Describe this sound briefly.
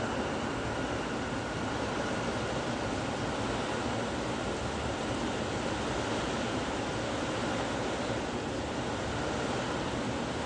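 Typhoon wind and rain.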